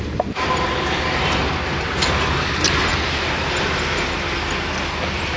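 Vehicle engine and road noise heard from inside a pickup truck cab as it drives slowly. There is a steady rumble with a broad hiss, cutting out briefly twice.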